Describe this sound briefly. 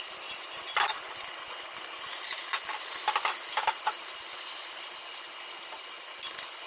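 Beaten egg sizzling in a hot rectangular tamagoyaki pan, with wooden chopsticks clicking and scraping against the metal as the omelette is rolled.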